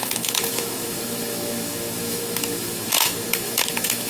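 Plastic Rubik's Cube being turned by hand: quick clicks and clacks as its layers rotate, in a burst at the start and again about three seconds in, with a quiet stretch between.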